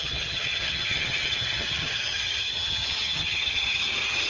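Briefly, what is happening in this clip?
Angle grinder running steadily under load, grinding through the welded seams of a lighting ballast's steel case to split it open for the copper inside. Its pitch wavers as the disc is worked along the weld.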